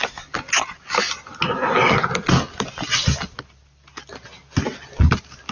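Handling noise: scattered small clicks, taps and rustles from hands and the handheld camera moving close by, with a short near-silent gap about two-thirds of the way through.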